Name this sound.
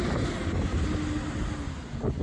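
garbage truck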